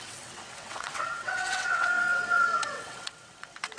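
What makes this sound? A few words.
rooster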